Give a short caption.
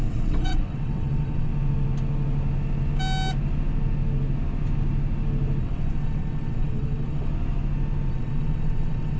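Cat 323F excavator's diesel engine running steadily, heard from inside the cab.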